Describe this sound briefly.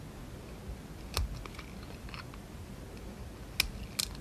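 Snap-off utility knife blade cutting through a hard bar of soap, shaving off its outer layer in about a dozen sharp, crisp crunching cuts at irregular intervals, some in quick pairs, with quiet pauses between.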